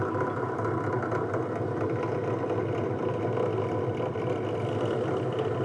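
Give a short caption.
Bench drill press motor running steadily, its chuck spinning a homemade rivet spinner that is pressed down onto an aluminium rivet in the pivot of kitchen tongs. The spinner is peeling the aluminium off a little rather than rounding it smoothly.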